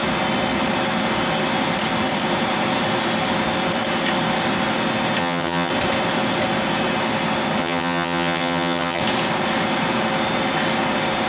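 Steady whir of a running Milan 040 computer, with scattered light clicks from its controls as the web browser is used.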